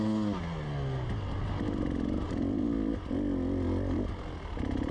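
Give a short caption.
Enduro motorcycle engine heard close up from the rider's helmet, revving up and down over and over as the throttle is opened and shut and gears are changed on a rough dirt track.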